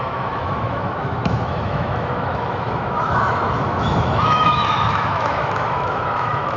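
Volleyball rally in a gym: a sharp smack of a hand on the ball about a second in, then players and spectators shouting and cheering as the point is won, over steady crowd chatter.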